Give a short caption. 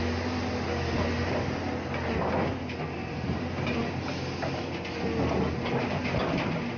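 Hitachi log-loading excavator's diesel engine running steadily.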